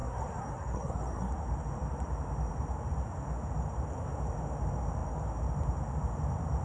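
Low rumble of a CN freight train approaching out of sight, slowly growing louder, with wind buffeting the microphone.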